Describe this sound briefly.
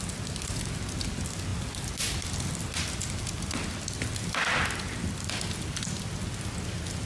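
Split logs burning in an open fireplace.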